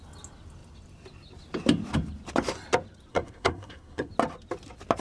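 A run of irregular short knocks and clunks, starting about two seconds in, as a 2008 Hyundai Sonata's rear shock absorber is pulled down and angled by hand to fit it onto its mount.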